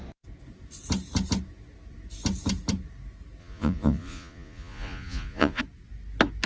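A series of short clicks and taps from pressing the centre-console touchpad and buttons of a Mercedes-Benz GLS 450. They come in small groups of two or three, with sharper single clicks later on. A low steady hum comes in near the end.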